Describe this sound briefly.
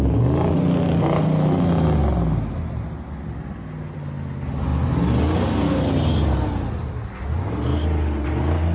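Pickup truck engine with a vertical stack exhaust being revved hard again and again, its pitch climbing and falling back with each rev.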